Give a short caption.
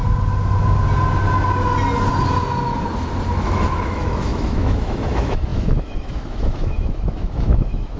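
CSX freight train.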